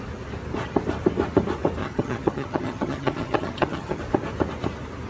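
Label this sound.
bee smoker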